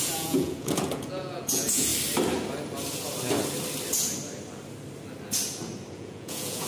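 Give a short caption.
Toner cartridge flow-wrap packing machine running.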